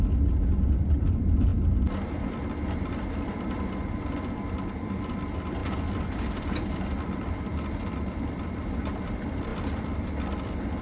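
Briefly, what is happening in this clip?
Road noise inside a Sprinter van's cabin while it drives on a gravel road: a steady low rumble of tyres and engine.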